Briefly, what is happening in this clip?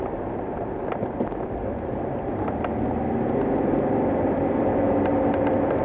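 Cab interior of a 1987 Ford Ranger pickup with its 2.9L Cologne V6, pulling away from a stop and cruising along a city street, engine and road noise steady.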